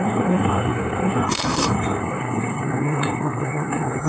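Two quick clicks like a camera shutter about one and a half seconds in, then near the end a bright, ringing chime that fades slowly, over a steady outdoor hiss.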